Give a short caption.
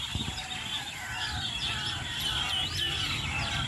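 A flock of birds calling together at dusk as they come in to roost: a dense, continuous chorus of overlapping chirps and chatter, with a low steady rumble underneath.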